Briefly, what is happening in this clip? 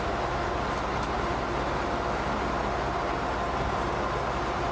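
Diesel engines of working excavators running steadily: a constant, even drone.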